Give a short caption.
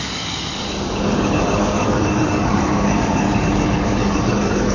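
Diesel engines of heavy snow-clearing machinery, road graders and a plough truck, running under a constant noisy rush.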